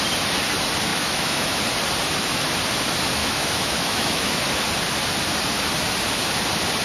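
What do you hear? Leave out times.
Waterfall on the Brooks River: water pouring over the falls in a loud, steady, unbroken rush.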